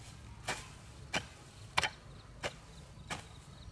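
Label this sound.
chopping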